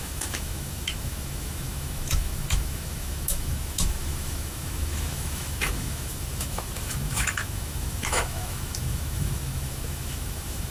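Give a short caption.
Scattered small clicks, taps and short scratchy scrapes as plastic eyeshadow compacts and glitter jars are handled and powder is scraped into a glass dish.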